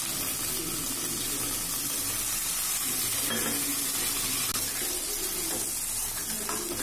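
Masala paste sizzling and bubbling in a kadai just after water is poured in, with a steady hiss. A steel ladle stirs and knocks against the pan a few times.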